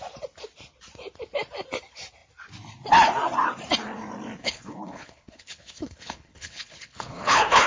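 A dog growling as it grabs and worries poultry, in loud rough bursts about three seconds in and again near the end, with light scuffing knocks in between.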